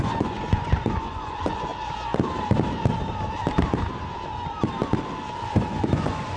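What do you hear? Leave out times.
Fireworks firing in rapid succession, a dense run of sharp bangs and crackles over a high, nearly continuous whistle that starts again with each new shot.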